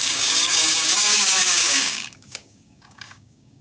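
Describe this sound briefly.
Cordless power driver running screws into a wooden window frame to fasten a casement window crank operator.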